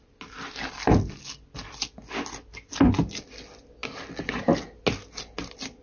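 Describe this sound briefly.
Hands kneading and squeezing a soft croquette mixture in a plastic bowl: irregular soft squelches and rubbing.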